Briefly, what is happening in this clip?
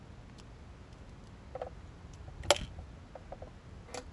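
Scattered clicks and light knocks of a screwdriver and metal outboard carburettor parts being handled.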